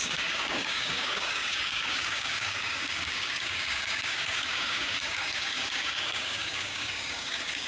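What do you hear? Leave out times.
Model steam train rolling along its track: a steady hissing rush with light clicks.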